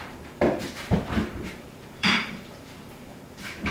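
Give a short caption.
Dishes and cutlery clinking and clattering as they are handled at a kitchen counter: a string of separate sharp knocks and clinks with a short ring after each.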